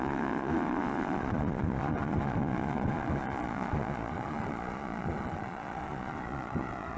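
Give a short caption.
Deutz-Fahr farm tractor's diesel engine running as it pulls a Krone disc mower through the alfalfa, a steady engine note that eases slightly as the tractor moves away.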